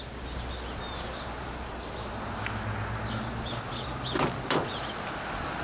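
Two sharp knocks about a third of a second apart, over a low steady rumble.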